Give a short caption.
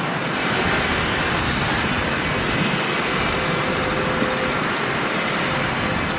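Heavy machinery at an earthworks site: the diesel engines of a tractor hauling a dump trailer past and a working excavator, a steady running noise with wind on the microphone.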